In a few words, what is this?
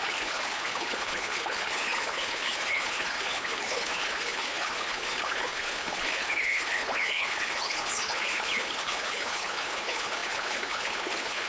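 stream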